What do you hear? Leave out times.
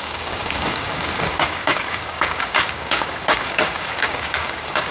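Dry wood being chopped with a blade.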